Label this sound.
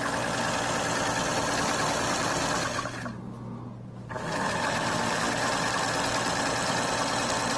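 sewing machine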